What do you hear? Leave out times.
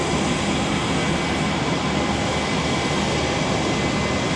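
Jet airliner engines running at idle: a steady rushing noise with a constant high whine.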